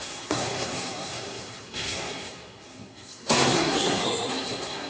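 Badminton rackets hitting a shuttlecock during a doubles rally: five sharp hits about a second apart, each trailing off in a long echo in the hall.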